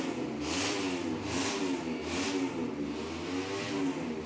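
Race motorcycle engine revved over and over, its pitch rising and falling about every three-quarters of a second as the throttle is blipped.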